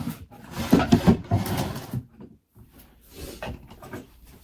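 Rummaging through a drawer while looking for something: a run of knocks and clatter of things being shifted about, loudest about a second in, then fainter handling sounds near the end.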